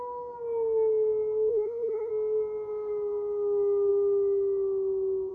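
Grey wolves howling: one long howl held for the whole stretch and sliding slowly down in pitch, with a second, higher howl joining about half a second in.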